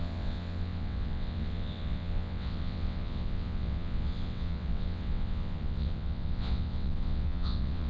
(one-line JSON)
{"title": "西文祖師廟, Magong City - In the temple square", "date": "2014-10-21 19:50:00", "description": "In the temple square", "latitude": "23.57", "longitude": "119.58", "altitude": "9", "timezone": "Asia/Taipei"}